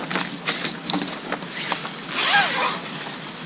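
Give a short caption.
Scattered rustles and small clicks of objects being handled.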